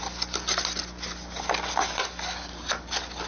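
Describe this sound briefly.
Small printed cardstock box being folded and handled along its scored lines: irregular light paper clicks and crackles.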